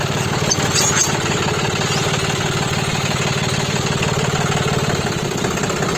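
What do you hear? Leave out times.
John Deere 5310 tractor's three-cylinder diesel engine running steadily while driving, heard from the driver's seat.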